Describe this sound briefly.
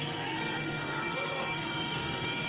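Motorcycle and car engines running alongside, with men shouting and calling out over them.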